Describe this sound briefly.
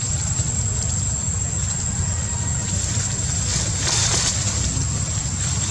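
Outdoor ambience: a steady low rumble and a constant high thin whine.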